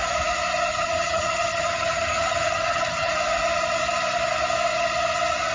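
A swarm of small quadcopter drones hovering, their many propellers making a steady whirring hum with several pitches held at once.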